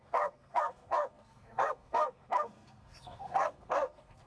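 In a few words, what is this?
dog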